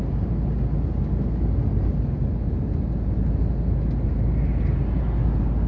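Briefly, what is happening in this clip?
Heavy truck driving at highway speed, heard from inside the cab: a steady engine drone with road rumble.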